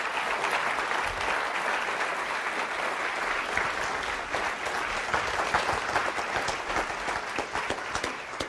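Audience applauding: a dense, steady patter of many hands clapping that begins to thin out near the end.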